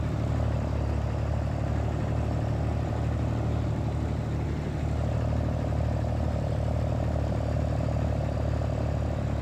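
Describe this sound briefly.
Ford Dexter tractor's three-cylinder diesel engine running steadily at a low, even speed.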